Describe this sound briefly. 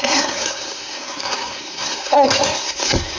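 Thin plastic bag crinkling and rustling as slime is handled and pulled out of it, with many small crackles.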